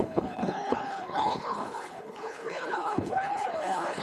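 Overlapping voices of a live audience shouting and chattering at once, with no single clear speaker, and a couple of short knocks, one about three seconds in.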